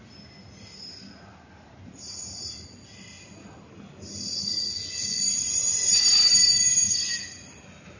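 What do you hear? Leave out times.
Double-stack intermodal freight train rolling past with a steady rumble, its wheels squealing on the rail in high-pitched bursts.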